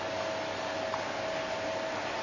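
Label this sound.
factory machinery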